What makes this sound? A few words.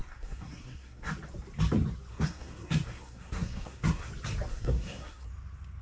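water sloshing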